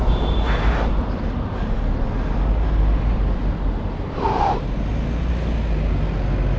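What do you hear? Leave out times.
Street traffic and a steady low rumble of wind and road noise heard from a moving bicycle riding alongside passing cars, with a couple of short puffs of sound.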